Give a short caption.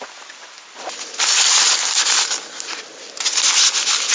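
Nylon backpacking gear rustling and crinkling in irregular bursts as a backpack is unpacked and a tent is handled.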